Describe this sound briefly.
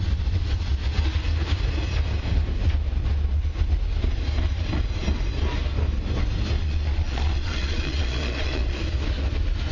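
Intermodal well cars of a long freight train rolling past close by at steady speed: a continuous low rumble of steel wheels on the rails.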